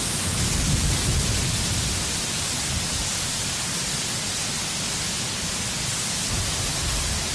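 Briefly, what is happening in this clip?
Steady rushing of wind through a bamboo forest, the leaves rustling, with wind rumbling on the microphone.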